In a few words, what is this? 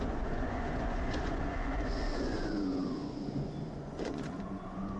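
vehicle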